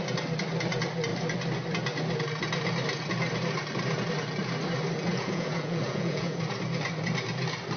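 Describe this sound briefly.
Loud troupe of Tamil festival barrel drums beaten with sticks, playing a fast, unbroken rhythm of dense strokes.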